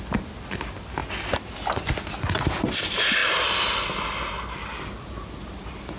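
Handling noise from toys being moved: scattered light taps and clicks, then a soft rushing whoosh about two and a half seconds in that fades away over a couple of seconds.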